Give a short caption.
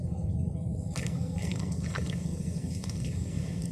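A hooked fish splashing and plopping at the water surface as it fights a float-rod line.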